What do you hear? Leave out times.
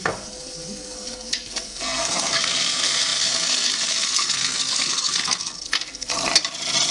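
Turning tool cutting into the inside of a wet cherry-wood bowl blank on a running wood lathe: a steady hiss of shavings over the lathe's hum.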